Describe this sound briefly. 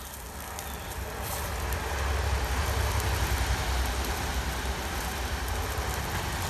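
Charcoal grill under a ham, with fat sizzling and hissing on the hot coals and a deep rumble.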